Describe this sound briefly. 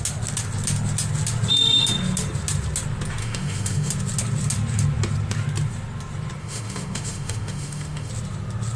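Hands pressing and rolling a soft ball of pizza dough over a steel bowl.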